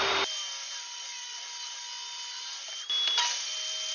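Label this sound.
power saw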